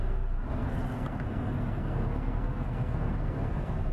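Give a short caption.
Hino Poncho bus heard from inside the cabin: its diesel engine running with road and body noise.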